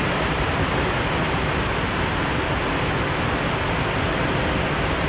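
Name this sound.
river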